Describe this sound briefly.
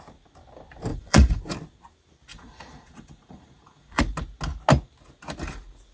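Plastic dash trim around a car radio being pried loose with a pry tool: scattered clicks, scrapes and rattles with several sharp snaps as its metal retaining clips let go.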